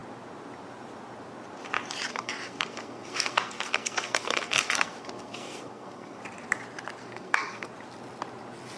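Plastic candy wrapper crinkling as it is handled. It starts about one and a half seconds in as a dense run of sharp crackles lasting a few seconds, then thins out to a few scattered crackles.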